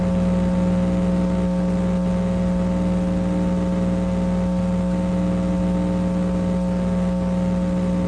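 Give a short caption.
Steady electrical mains hum: several held tones at an even low level, with no other sound.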